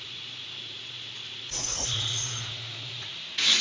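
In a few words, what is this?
saw, air gun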